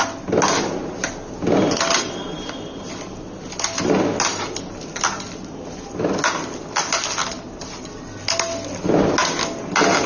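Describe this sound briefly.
A hand mixing and kneading a chicken chop mixture in a stainless steel bowl.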